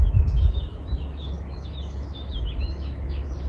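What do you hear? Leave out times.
Small birds chirping and singing over a steady low rumble of outdoor noise.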